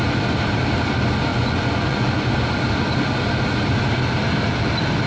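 Steady low hum with a faint hiss and no distinct events: background noise in a car cabin with the ignition on and the engine not yet started.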